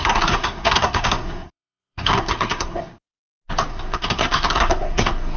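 Typing on a computer keyboard: three bursts of rapid key clicks, each lasting one to two seconds, with dead silence between them.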